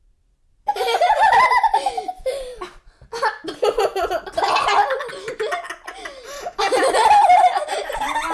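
Kids laughing loudly in long bouts of giggling, starting about half a second in.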